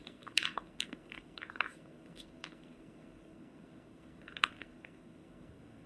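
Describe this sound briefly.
Plastic piping bag crinkling and crackling in the hand as soft cheesecake cream is squeezed out into a silicone mold.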